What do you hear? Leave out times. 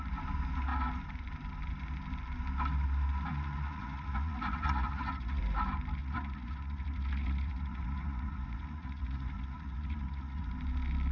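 M923A2 5-ton 6x6 military truck driving off-road, its Cummins turbo-diesel inline-six running steadily under load, the sound swelling and easing, with scattered knocks from the truck over rough dirt.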